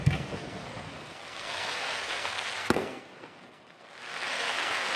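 Aerial firework shells bursting: a deep boom at the start and a sharp bang about three seconds in. Between and after them comes a steady crackling hiss from the bursting stars.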